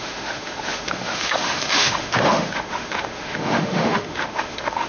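Giant panda chewing bamboo: irregular crunching and snapping, with the leaves rustling.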